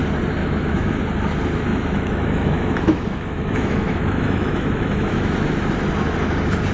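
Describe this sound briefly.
Ikarus city bus's diesel engine idling steadily, heard from inside the passenger cabin while the bus stands still.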